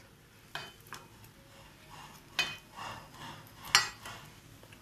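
Kitchen knife cutting ripe papaya on a stainless steel plate: a few sharp clicks of the blade and fruit against the steel, the loudest about four seconds in.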